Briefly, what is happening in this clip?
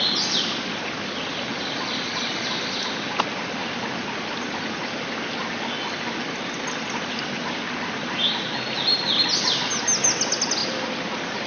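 Songbird singing in spring woodland: two spells of quick high chirps and trills.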